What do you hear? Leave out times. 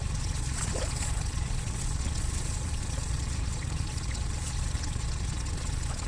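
Water trickling and lapping beside a small boat, over a steady low hum.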